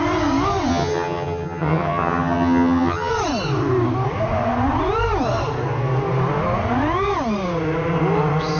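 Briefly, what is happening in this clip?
Racing quadcopter's four prototype T-Motor 2505 1850 KV brushless motors and propellers running on 6S, heard from on board. Their pitch swings up and down over and over with rapid throttle changes during aggressive flying.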